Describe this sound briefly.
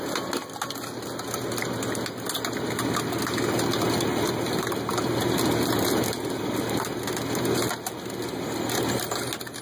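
A screw-cone log splitter turned by the wheel hub of a jacked-up Jeep Cherokee Sport, its engine running, boring into firewood rounds.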